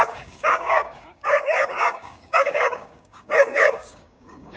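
Dog barking repeatedly in short, sharp clusters about a second apart: the leash-reactive barking of a dog that has spotted another dog.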